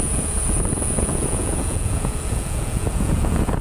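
Wind buffeting the microphone of a moving motorcycle, over the low, steady sound of the bike running along the road.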